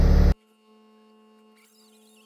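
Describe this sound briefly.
A steady, loud machine running.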